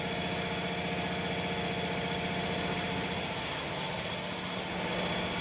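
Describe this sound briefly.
Automatic spray-painting machine running with a steady mechanical hum.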